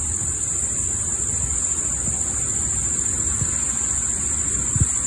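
Steady, unbroken high-pitched insect chorus, with a low rumble underneath and a soft bump about five seconds in.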